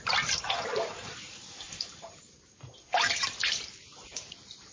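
Water dripping and splashing in a rock cave, with two louder splashes about three seconds apart and a few faint drips between them.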